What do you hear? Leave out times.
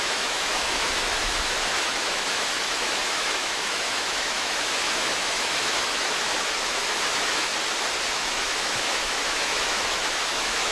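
Waterfall.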